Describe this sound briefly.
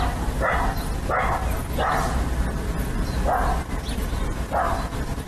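A dog barking repeatedly.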